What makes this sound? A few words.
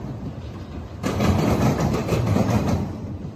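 freight train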